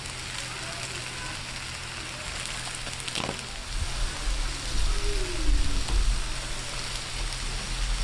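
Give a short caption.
Potatoes, sweet potatoes, peppers and onions sizzling on a hot cast-iron flat-top griddle.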